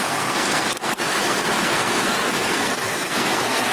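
Steady rushing of mountain stream water over rocks, an even loud hiss that drops out for an instant about a second in.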